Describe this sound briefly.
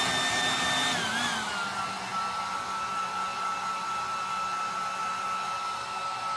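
Handheld hair dryer running steadily with a whine, drying a dog's coat after a bath.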